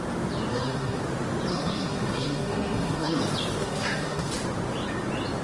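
Small birds chirping faintly in the background: short, high, quick calls, several to a second at times, over a steady low hiss.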